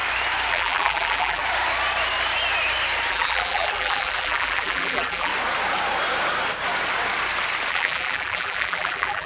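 Studio audience applauding, fading away near the end.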